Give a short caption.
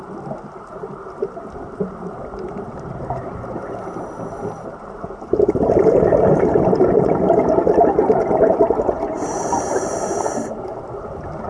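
Scuba diver's breathing heard through an underwater camera housing.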